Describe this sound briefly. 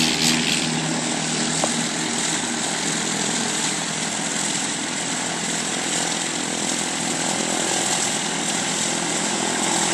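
Cessna 152's four-cylinder piston engine and propeller running at taxi power.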